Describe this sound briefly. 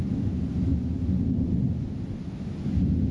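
Thunder rumbling and rolling in long, surging waves during a thunderstorm, with rain falling.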